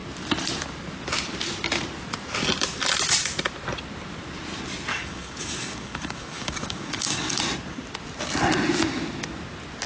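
Baseball trading cards being handled: card stock slides and taps, and a card is worked into a clear plastic sleeve, giving sharp clicks and a few short crinkly rustles.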